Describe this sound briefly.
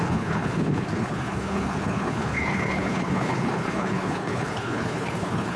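Steady road noise of a car driving, with a few faint ticks.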